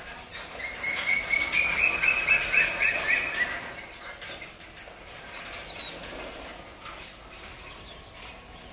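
Birds chirping: a run of quick repeated chirps for a few seconds near the start, then a short trill of falling high notes later on.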